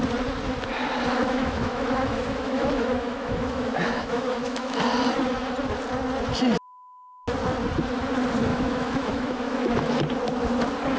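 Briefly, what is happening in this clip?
Steady low buzzing of a swarm of defensive honeybees flying close around the microphone, with rustling from the beekeeper's suit.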